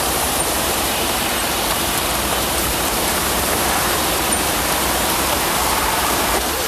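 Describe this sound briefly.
Steady rushing background noise with no distinct events.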